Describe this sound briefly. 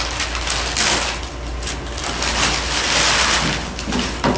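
Rustling and crumpling of a bundle of leftover garage-door insulation material as it is handled and pulled out of the car's rear compartment, in irregular swells.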